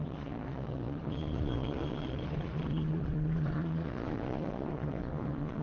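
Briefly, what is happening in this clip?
Wind buffeting the microphone and small waves lapping in the shallows, over a steady low drone from a distant motor.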